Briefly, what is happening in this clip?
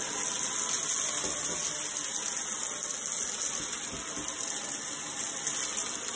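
Shark vacuum cleaner running on carpet.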